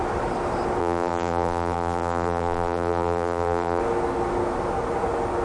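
Steady distant rumble with a low engine-like drone whose tones shift slightly over a few seconds, and one or two faint high bird chirps about one and a half seconds in.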